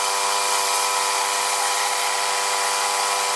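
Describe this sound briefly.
Pressure washer running steadily with a rotary surface cleaner spraying water onto concrete.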